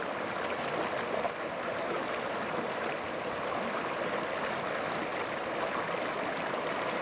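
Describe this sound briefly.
A rocky river's rapids rushing over and around boulders: a steady, unbroken wash of white water.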